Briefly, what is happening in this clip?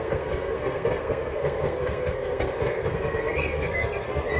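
Distant train running across a viaduct, a steady rumble.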